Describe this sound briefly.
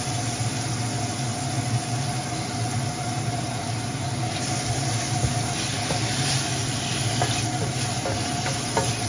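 Tofu sizzling as it is sautéed in a pot.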